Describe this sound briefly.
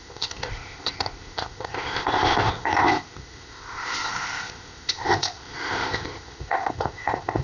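Precision Torx screwdriver turning a small screw in a 2.5-inch hard drive's metal casing: scattered bursts of quick clicking and scraping of the bit in the screw head.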